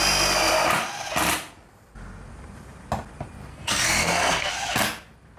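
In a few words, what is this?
impact driver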